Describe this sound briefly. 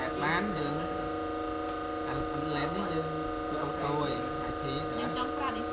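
Steady electrical hum made of several fixed tones, with faint voice-like sounds coming and going in the background.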